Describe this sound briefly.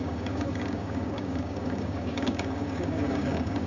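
Metal lathe running with its chuck spinning and a cutting tool working on a metal nut: a steady gear-driven hum with scattered sharp ticks of metal.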